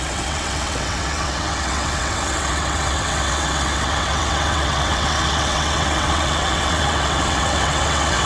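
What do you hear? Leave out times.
Kubota tractor's diesel engine running steadily as it pulls a plough through dry soil, growing gradually louder as the tractor comes closer.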